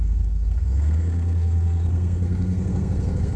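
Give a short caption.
Supercharged hot-rod pickup engine heard from inside the cab: a steady low running note.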